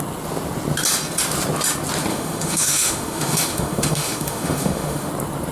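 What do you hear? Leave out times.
Oga binchotan charcoal crackling and popping with sharp cracks as it heats in a chimney starter over an alcohol-stove flame.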